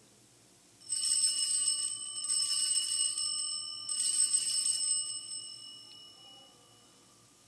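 Cluster of altar (sanctus) bells rung in three shakes about a second and a half apart, a bright jingling with a ringing tone that fades out over the following seconds. The ringing marks the elevation of the consecrated Host.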